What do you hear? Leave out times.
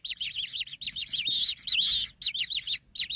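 Kingfisher nestlings begging: a continuous, rapid stream of high-pitched chirps that runs without a break.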